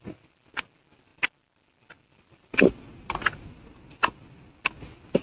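Footsteps on a mountain path while climbing: short, irregular taps and scuffs, the loudest about two and a half seconds in.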